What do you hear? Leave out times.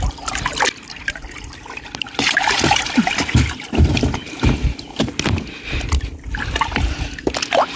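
River water sloshing and trickling around people wading waist-deep, with scattered small splashes and drips.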